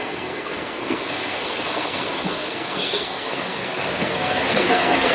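A steady rushing noise throughout. Near the end, a cordless drill starts to whir against the plastic evaporator housing.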